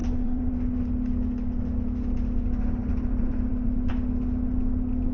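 Bus engine and drivetrain heard from inside the passenger saloon, running at speed: a steady drone held at one pitch over a heavy road rumble, with a couple of short rattles from the body.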